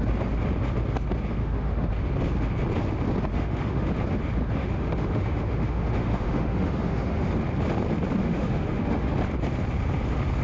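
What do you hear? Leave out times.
Steady, loud wind noise buffeting the microphone over the running of a moving vehicle.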